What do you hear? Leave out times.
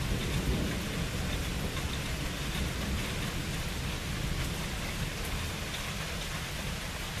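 Rain falling steadily during a thunderstorm.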